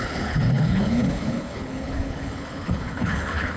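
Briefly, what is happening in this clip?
Bombardier Flexity 2 electric tram passing close by.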